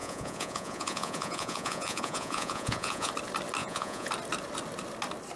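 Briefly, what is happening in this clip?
Screwdriver turning a small screw into a 3D-printed plastic housing.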